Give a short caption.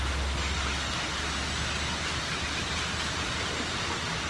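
Heavy rain pouring steadily onto a flooded street, a dense even hiss.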